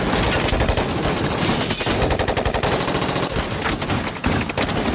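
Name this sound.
gunfire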